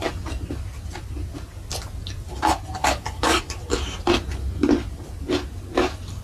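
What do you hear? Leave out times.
Close-miked mouth sounds of a person eating by hand.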